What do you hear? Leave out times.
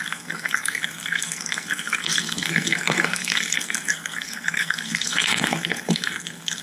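Small waterfall trickling and dripping into a shallow rock-lined bird pond, faint and steady, with a few sharper splashes.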